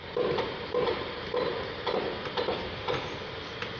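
Dump truck tipping a load of sand, its engine running under the hiss of sand sliding off the raised bed. Sharp knocks about twice a second sound over it for the first three seconds, then fade.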